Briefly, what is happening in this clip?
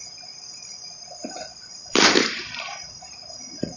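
Pitched baseball popping into a catcher's leather mitt.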